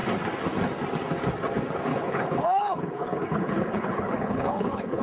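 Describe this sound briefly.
Thunder rolling and crackling on after a very close lightning strike, over rain.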